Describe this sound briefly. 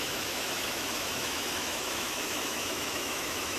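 Waterfall on the Maligne River plunging into a narrow rock gorge.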